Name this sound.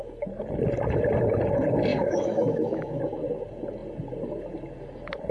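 diver breathing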